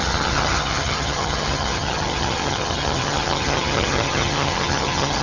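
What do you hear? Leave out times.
Tool n Tool GTC-HD18V 18 V cordless hammer drill running steadily under heavy load, its bit grinding into a concrete paving block.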